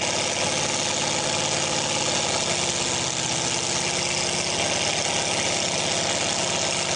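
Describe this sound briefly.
Engine of a lifted mud-bogging 4x4 pickup running steadily at low revs, its pitch rising and dipping a little as the truck works slowly through a deep mud pit.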